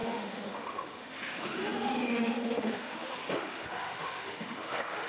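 Electric RC monster trucks racing over a concrete floor: the motors whine, rising and falling, over tyre noise, with a few sharp knocks in the second half as the trucks come down off the ramps.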